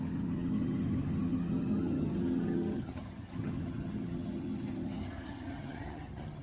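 Honda CB1300 Super Bol d'Or's inline-four with an Akrapovic exhaust pulling away. The engine note rises through first gear, drops at a gear change about two and a half seconds in, climbs again in the next gear, then fades as the bike rides off.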